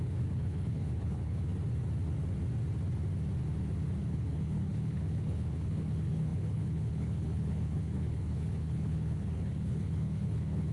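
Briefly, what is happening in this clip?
High-wing light aircraft's piston engine and propeller droning steadily in cruise flight, heard from a camera mounted on the airframe.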